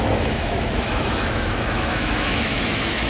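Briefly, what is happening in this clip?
Steady city street traffic noise, with wind buffeting the microphone and a few faint clicks.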